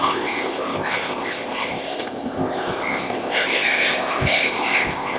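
Many children's voices chattering and calling out at once, overlapping and unintelligible, swelling louder between about three and five seconds in.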